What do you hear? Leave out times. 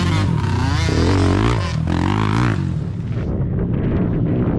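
Youth race ATV engine heard from on board, running hard through a trail with its pitch rising and falling as the throttle opens and closes.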